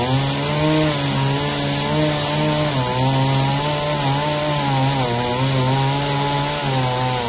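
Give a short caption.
Gas chainsaw running under load as it cuts into a tree stump.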